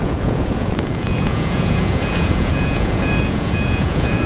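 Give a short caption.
Steady low rumble of the ferry Blue Star Naxos manoeuvring close by, its engines and churning water mixed with wind buffeting the microphone.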